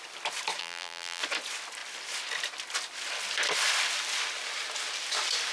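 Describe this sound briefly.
Scattered small clicks and taps of a screwdriver and fingers working on an opened laptop's internal parts near the battery.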